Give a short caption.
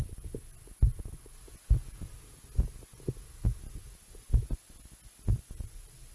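A human heartbeat picked up through an acoustic stethoscope's diaphragm by a cheap lavalier microphone in its tubing.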